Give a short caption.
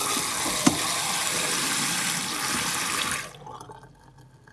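Water running steadily from a kitchen faucet into the sink and splashing over a small die-cast toy car, with a few brief knocks.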